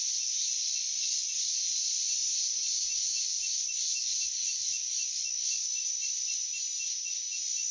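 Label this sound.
insects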